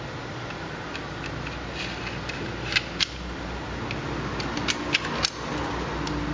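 Smith & Wesson M&P9 Shield pistol being handled during reassembly: two sharp clicks of the slide and frame parts about three seconds in, then a quick cluster of clicks around five seconds, over a steady background hum.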